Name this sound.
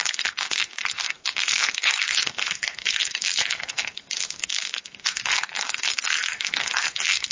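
plastic wrapper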